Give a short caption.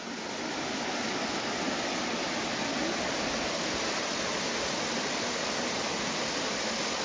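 Small waterfall pouring over rock ledges into a pool.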